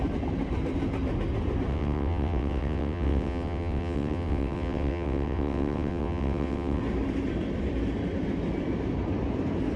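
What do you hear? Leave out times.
Freight train of covered hopper cars rolling past, a steady loud rumble of steel wheels running on the rails.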